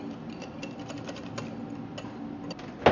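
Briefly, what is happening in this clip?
Thin stream of batter pouring into a metal cake pan, with many small irregular ticks and pops from dripping batter and bursting bubbles.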